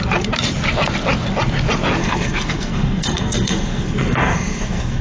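A whisk stirring thick cheese sauce in a saucepan: a run of quick, soft swishing strokes, then a few scattered clicks, and a single louder knock about four seconds in.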